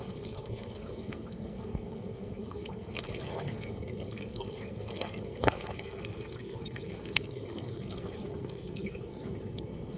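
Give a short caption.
River water lapping and trickling around a person standing waist-deep, with a few brief sharp ticks.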